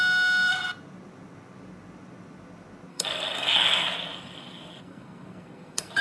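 WT588D sound module playing railway sound samples through a small speaker as its buttons are pressed: first a steady horn-like tone for about a second, then a hiss lasting about two seconds, then after a click a two-tone note that steps down in pitch near the end.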